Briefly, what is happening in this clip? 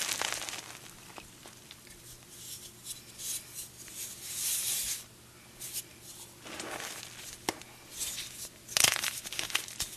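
Hands crushing and crumbling cleaner-soaked chalk chunks coated in green powder.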